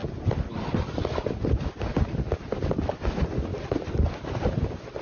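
Footsteps of a person walking at a steady pace: a run of soft thumps about two to three a second, mixed with knocks and rubbing from the recording phone being carried.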